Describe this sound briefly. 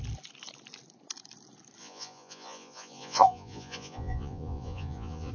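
Hands rubbing a coarse ground spice mix into raw chicken legs in a bowl.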